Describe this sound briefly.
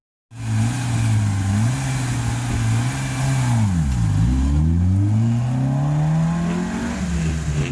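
Competition car engines at full throttle on a hill climb, revving up and dropping sharply in pitch at each gear change.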